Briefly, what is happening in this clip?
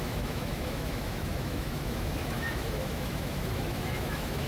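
Heavy rain falling steadily on a street.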